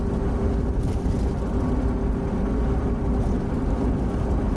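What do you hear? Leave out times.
Opel Blazer at highway cruising speed, about 100–110 km/h, heard from inside the cabin: a steady engine drone with a low hum, mixed with tyre and wind noise.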